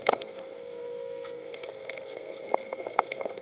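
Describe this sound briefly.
Light clicks and taps of small rifle parts being handled: a screw, the magazine tube and the handguard fitted back on.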